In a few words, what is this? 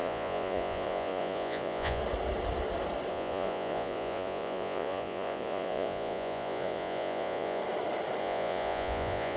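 noise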